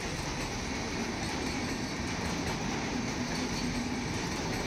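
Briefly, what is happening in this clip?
Coaches of an Indian Railways express train running past close by at about 120 km/h: steel wheels on the rails make a loud, steady rush and clatter.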